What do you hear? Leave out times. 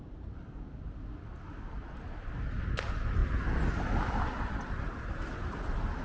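Street traffic.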